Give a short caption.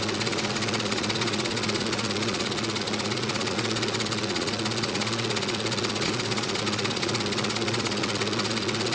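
Film projector running: a steady, unchanging mechanical hum.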